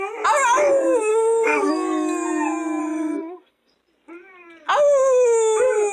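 Black Mouth Cur howling with other dogs joining in: two long howls, each starting high and sliding down in pitch, with several overlapping voices in the first and a short pause about three and a half seconds in.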